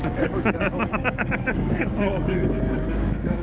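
Army jeep's four-cylinder engine running with a steady low rumble while driving, open to the air, with people laughing and talking loudly over it.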